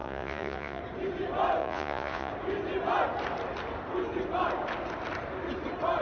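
Arena crowd shouting and cheering, with loud shouts rising out of the steady crowd noise about every second and a half.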